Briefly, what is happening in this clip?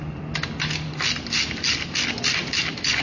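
Hand ratchet wrench clicking as a socket turns bolts on an engine's cylinder head.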